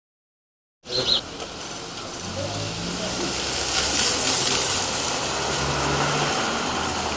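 Outdoor ambience of indistinct voices over a car engine idling. It starts about half a second in and cuts off just before the end.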